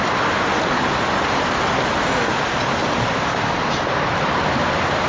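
Steady street traffic noise from cars on the road.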